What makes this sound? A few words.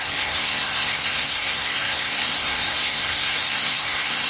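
band saw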